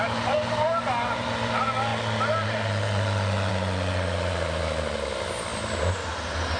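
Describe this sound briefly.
Diesel semi truck pulling a weight-transfer sled at full throttle.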